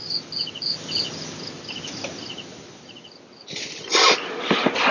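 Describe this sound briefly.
Crickets chirping in short, evenly pulsed trills at two different pitches.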